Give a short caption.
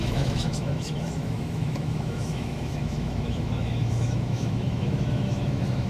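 Inside a moving shuttle bus: a steady low engine drone and road noise.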